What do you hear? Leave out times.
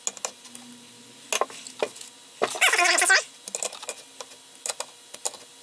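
Torque wrench ratcheting in light, irregular clicks as valve body bolts are run down and torqued to 45 inch-pounds.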